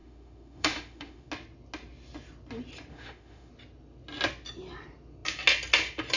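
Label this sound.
knife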